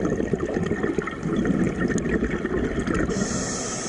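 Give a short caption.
Scuba diver breathing through a regulator underwater.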